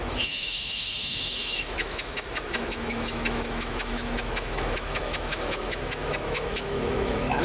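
Sunbird calling: a harsh, hissing rasp lasting about a second and a half, then a long run of sharp ticks, about four or five a second.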